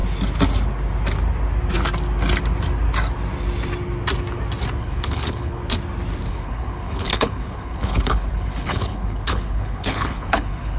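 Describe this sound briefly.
Glowing wood embers in a wood-fired oven crackling with irregular, sharp pops, over a low steady rumble.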